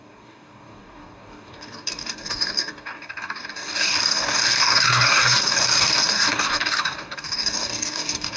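Stepper-driven axis feed of a home-built CNC lathe moving the carriage to a new programmed position. The mechanical running noise starts about two seconds in, is loudest in the middle and stops shortly before the end.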